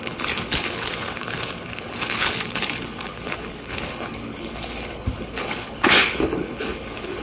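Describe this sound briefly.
Thin plastic packaging bags crinkling and rustling as vacuum cleaner parts and a brush attachment are handled and unwrapped, with scattered knocks and scrapes of cardboard and foam packing.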